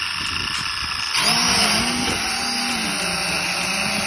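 Vehicle engine running while driving off, getting louder and changing pitch about one and a half seconds in.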